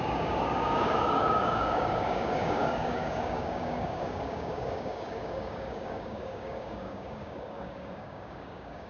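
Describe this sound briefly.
BART Fleet of the Future electric train pulling out of a station.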